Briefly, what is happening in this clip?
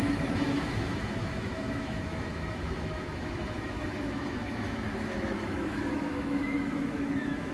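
DSB class EB electric locomotive (Siemens Vectron) hauling ABs passenger coaches, running with a steady low rumble and a hum of a few steady tones from its traction equipment.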